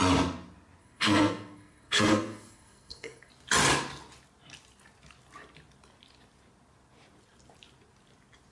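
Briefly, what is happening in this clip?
Adult dog coughing with kennel cough.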